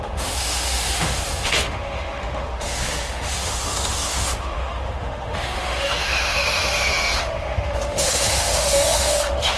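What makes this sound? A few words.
RC excavator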